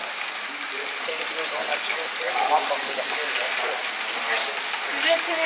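HO-scale model train rolling along its track, heard as a steady rushing noise through a camera riding on it, with indistinct voices of people talking in the room.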